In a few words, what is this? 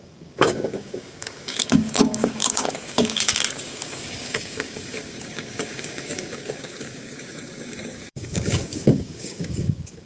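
car tyre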